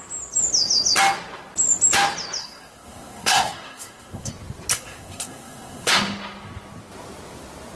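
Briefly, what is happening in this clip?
A string of shots from a Gamo Shadow 1000 .22 break-barrel spring-piston air rifle, with pellets striking tin cans.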